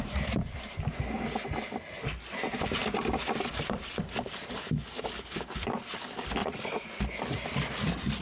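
Kitchen towel scrubbing and rubbing against the inside of a plastic storage bin, with irregular knocks and clicks of the plastic as it is worked.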